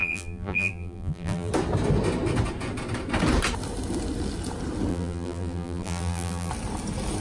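Kitchen microwave oven: two short beeps, some clattering and a loud thump about three and a half seconds in, then a steady running hum.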